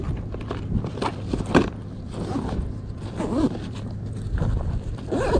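Close handling noise: scraping and rustling with a few sharp clicks about one to two seconds in, over a steady low hum.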